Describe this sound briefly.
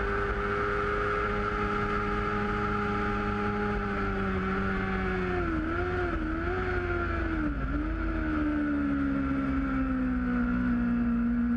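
A sport bike's engine at racing revs, heard onboard.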